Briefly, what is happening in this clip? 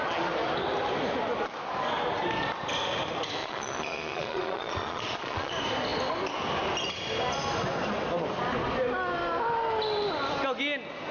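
Echoing sports-gym ambience: many people talking at once, blurred into babble by the large hall, with scattered thuds and knocks of play on the courts.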